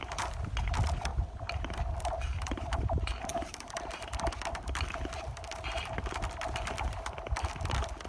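Thin, clear lake ice under ice skates: blades scraping and gliding, with many sharp clicks and pings from the ice and a faint ringing tone carried through the thin sheet.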